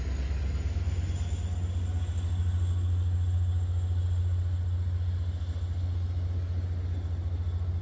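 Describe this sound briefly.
VIA Rail passenger train passing close by: the EMD F40PH-2 diesel locomotive's deep engine rumble draws away as the coaches roll past on the rails. The rumble slowly fades.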